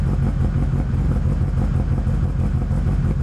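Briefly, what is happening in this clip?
Mitsubishi Lancer Evolution VIII's turbocharged four-cylinder running loud on E85, just after a cold start.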